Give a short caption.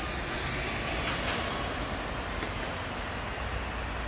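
Road traffic on a busy city street.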